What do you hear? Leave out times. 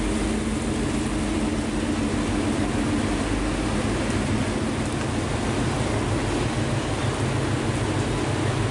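Classic cars cruising slowly past one after another, their engines running low and steady over an even background hiss.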